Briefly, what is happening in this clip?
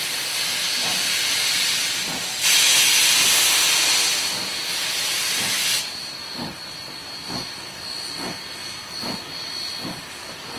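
A NSW 35 class 4-6-0 steam locomotive moving off with its train. Steam hisses loudly from the open cylinder drain cocks in two blasts.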